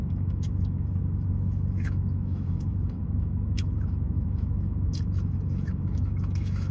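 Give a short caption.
A person biting and chewing fried chicken close to the microphone: scattered small clicks and crunches from the mouth. Under it runs a steady low hum inside the car cabin.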